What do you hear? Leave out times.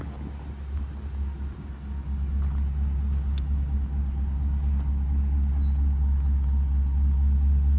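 Chevrolet 3500HD pickup truck's engine idling steadily with a low rumble.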